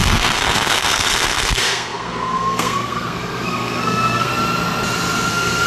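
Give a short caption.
Electric arc welding on a steel excavator bucket.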